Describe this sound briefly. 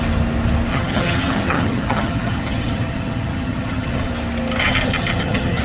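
Volvo demolition excavator's diesel engine running steadily under load, while its hydraulic crusher jaws crunch and crack concrete rubble in repeated bursts.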